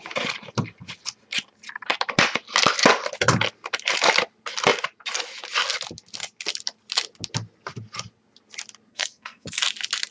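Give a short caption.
A football trading-card pack wrapper being torn open and crinkled, with the cards handled and set down on a table.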